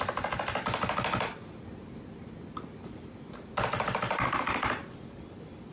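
Computer keyboard keys tapped in quick succession, in two bursts of about a second each roughly three seconds apart, with a single soft click between them.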